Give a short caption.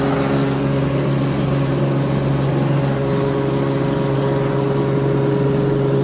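Electric-motor-driven rice huller running steadily with a constant hum while paddy grain feeds through it and is husked into rice.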